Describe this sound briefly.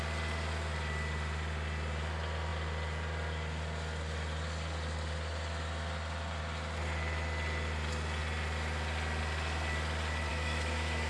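Kioti compact tractor's diesel engine running steadily, first at idle.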